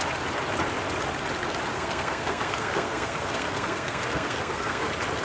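Steady rain falling: an even hiss with scattered ticks of single drops.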